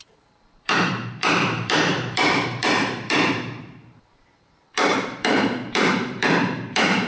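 Hammer blows on a chisel driven in to split a rusted jacking point off a car's sheet-steel chassis, each strike ringing as it fades. Six blows at about two a second, a pause of about a second and a half, then six more.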